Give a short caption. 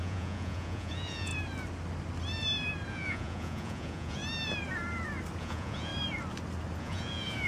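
Kittens mewing.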